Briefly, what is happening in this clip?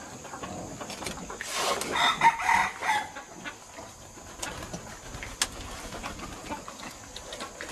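Chickens calling: four loud calls spaced through the stretch, over light clicking and knocking as eggs are gathered off a bamboo nesting shelf.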